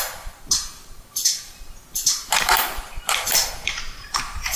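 Scattered, irregular clicks from a computer mouse and keyboard as the 3D modelling software is worked.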